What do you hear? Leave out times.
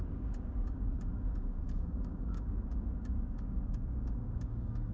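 Road and engine noise inside a moving vehicle's cabin.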